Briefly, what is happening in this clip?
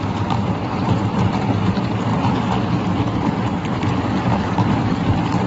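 Model railway freight train of tank wagons rolling past on the track.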